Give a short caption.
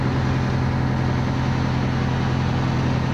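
Fire engine's engine idling steadily beside the hydrant, a constant low hum.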